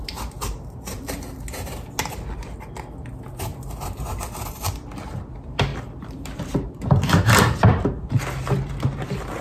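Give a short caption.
A kitchen knife slicing the thick stems out of raw collard green leaves: crisp cutting and tearing of the leaves and stems, with leaf rustle.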